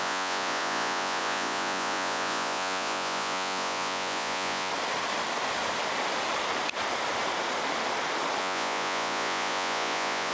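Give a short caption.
Rushing whitewater of a river running high over rapids, with trees standing in the floodwater: a steady, loud, even rush of churning water.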